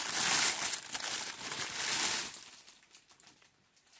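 Clear plastic packaging crinkling loudly as hands work in it and pull the item out, for about two and a half seconds, then dying away to a faint rustle.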